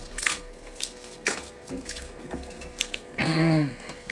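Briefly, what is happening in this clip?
Close-up eating sounds: fingers mixing rice and fish curry on metal plates, with wet chewing and many small sticky clicks and smacks.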